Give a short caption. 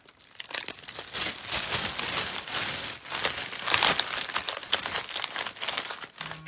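Continuous crinkling and rustling, like plastic or packaging being handled close to the microphone, with many small crackles.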